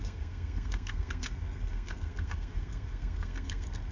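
Guinea pigs munching romaine lettuce: a run of quick, irregular crisp crunches.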